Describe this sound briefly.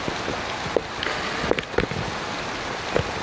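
Steady faint outdoor hiss with sharp, irregular clicks and ticks scattered through it, a dozen or so, some close together in pairs or threes.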